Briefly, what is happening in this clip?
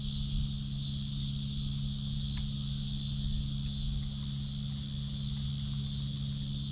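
Steady high-pitched insect chorus over a pond-side summer scene, with a faint steady low hum underneath.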